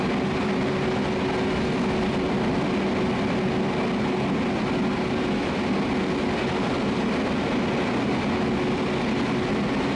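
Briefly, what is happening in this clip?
Cabin running noise inside the motor car of a 413-series electric multiple unit cruising at a steady speed: an even rumble of wheels on rail with a steady traction-motor hum. Outside is a tunnel, which makes the rumble even and enclosed.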